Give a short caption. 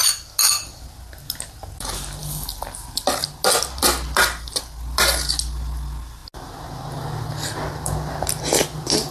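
A metal spoon clinking and scraping against a ceramic plate as rice is mixed with soup.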